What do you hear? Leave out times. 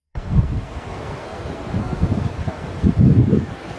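Wind buffeting the microphone of a handheld camera: a steady hiss with irregular low rumbling gusts.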